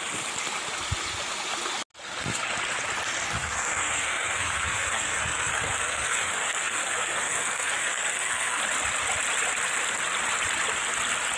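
Shallow stream running over rocks, a steady rushing burble that drops out for a moment about two seconds in.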